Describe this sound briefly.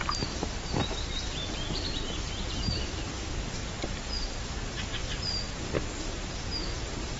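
A small boat on calm water.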